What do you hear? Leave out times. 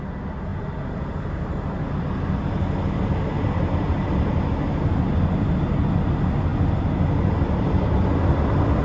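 Volvo FH 500's 13-litre straight-six diesel idling, heard from inside the cab.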